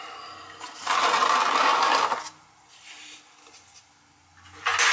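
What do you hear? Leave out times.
Metal drip pan being slid and scraped across a concrete floor under an oil tank, with clanks and knocks as it is handled.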